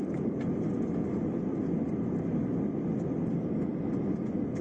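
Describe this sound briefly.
Airliner jet engines and rushing air heard from inside the cabin during the landing roll on the runway.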